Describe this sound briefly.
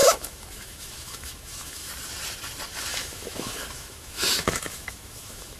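A few short rustling, scraping noises.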